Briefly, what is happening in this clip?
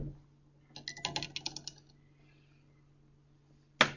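Scattered clinks and knocks of lab glassware being handled while a burette is refilled.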